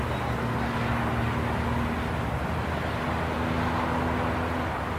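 Steady low rumble of road traffic, with a low hum that sounds for about two seconds and again later.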